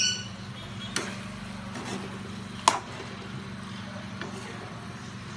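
A metal spoon stirring chicken and capsicum pieces in a non-stick wok, with a few scrapes and clicks against the pan and one sharp knock about two and a half seconds in. A steady low hum runs underneath.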